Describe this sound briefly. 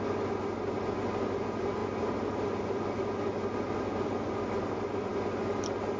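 Diamond DA40NG's Austro AE300 turbodiesel engine and propeller droning steadily at cruise power, heard inside the cockpit.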